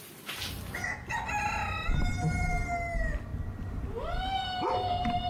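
A rooster crowing twice: each crow rises at the start and then holds a long drawn-out note, the first about half a second in and the second about three and a half seconds in.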